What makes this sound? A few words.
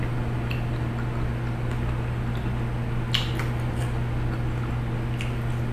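fork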